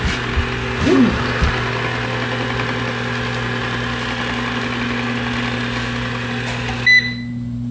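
Ecovacs DEEBOT N79S robot vacuum running its motors with a steady whir as it settles onto its charging dock. About seven seconds in it gives one short high beep and the whirring cuts off at once, as it docks. A low electrical hum stays underneath.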